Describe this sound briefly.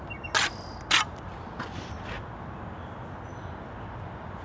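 Bricklaying with a steel trowel.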